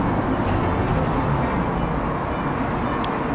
Toompuiestee, Tallinn, Estonia - Sümfoonia for an underpass